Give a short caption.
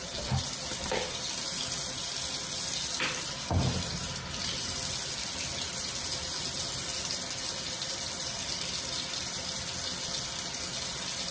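Sink tap running steadily while hands are washed under the stream.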